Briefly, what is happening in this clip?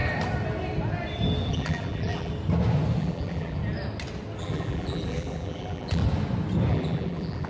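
Badminton play in a large hall: sharp racket hits on the shuttlecock and players' footsteps on the wooden court, with voices in the background and echo from the hall.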